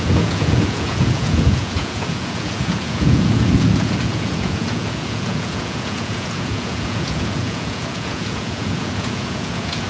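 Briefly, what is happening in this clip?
Thunder rumbling over steady rain.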